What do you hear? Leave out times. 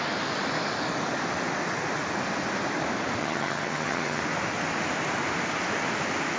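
White-water river rapids rushing steadily over rocks: a dense, even roar of fast-flowing water.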